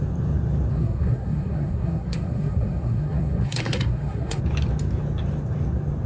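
A steady low hum, with a few light clicks and a brief clatter of wooden coloured pencils being put down and picked up about halfway through.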